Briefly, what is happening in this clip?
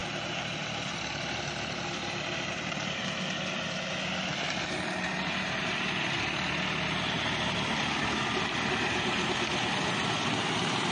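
Farm tractor's diesel engine running steadily while its rear rotavator churns wet paddy mud.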